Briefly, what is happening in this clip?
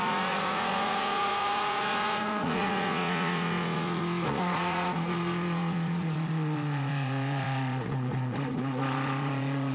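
Lancia Fulvia HF F&M barchetta's narrow-angle V4 engine under racing load, heard from the open cockpit. The revs climb, drop and climb again over and over through the bends.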